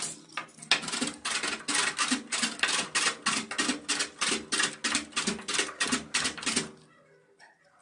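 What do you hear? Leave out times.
Hand work on a small wooden disc and a sheet of sandpaper: a long run of quick, even scraping strokes, a short steady rub, and scattered light knocks and handling noises.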